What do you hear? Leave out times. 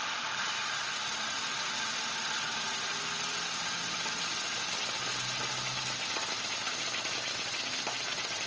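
A few sharp metal clinks as a hot aluminum ingot is handled and set down in a metal pan.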